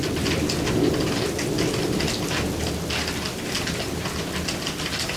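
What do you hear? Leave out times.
Steady thunderstorm rain, with many separate drops ticking.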